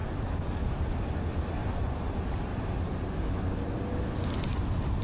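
Steady low rumble of wind buffeting the microphone, flickering unevenly.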